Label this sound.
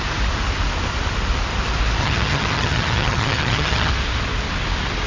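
rain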